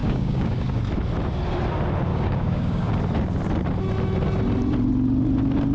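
Harley-Davidson Electra Glide's V-twin engine running steadily on the move, with wind rushing over the microphone. Near the end a lorry's horn sounds, one held note.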